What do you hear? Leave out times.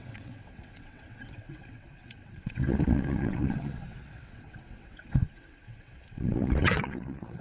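Scuba diver's breathing heard underwater.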